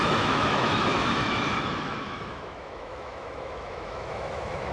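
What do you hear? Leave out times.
Freight train locomotive horn sounding.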